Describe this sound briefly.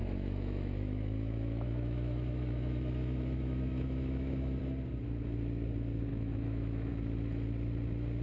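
Suzuki GSX-R1000 inline-four engine heard from a helmet camera as the bike rides a rough gravel track. Its note rises and falls gently with the throttle.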